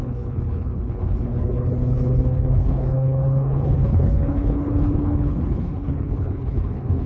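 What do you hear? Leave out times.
Chevrolet C8 Corvette Z06's 5.5-litre flat-plane-crank V8 running at road speed, heard from inside the cabin over a steady low road rumble. The engine note drifts up and down a few times as the car slows.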